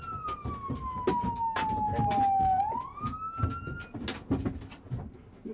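Police car siren on a slow wail: the tone falls steadily for about three seconds, rises again, then cuts off a little after four seconds in. Sharp clicks and knocks come and go throughout.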